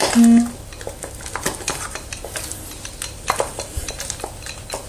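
Wooden spoon beating choux pastry dough in a glass bowl: soft, irregular scrapes, taps and squelches as the egg is worked into the paste.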